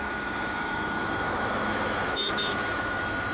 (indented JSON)
{
  "title": "Taczaka, Szczecin, Poland",
  "date": "2010-11-21 16:30:00",
  "description": "At the pedestrian crossing.",
  "latitude": "53.43",
  "longitude": "14.50",
  "altitude": "22",
  "timezone": "Europe/Warsaw"
}